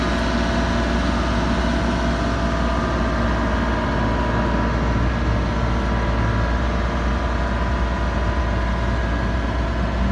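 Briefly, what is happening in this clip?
Mitsubishi Minicab kei truck's engine idling steadily.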